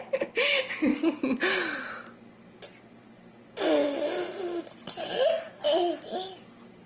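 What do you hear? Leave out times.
Toddler laughing and giggling with bits of babbling, in three bursts.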